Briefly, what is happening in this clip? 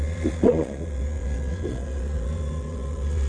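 Radio-controlled scale-model CAT 5110 excavator running with a steady hum and whine as it moves its arm and bucket.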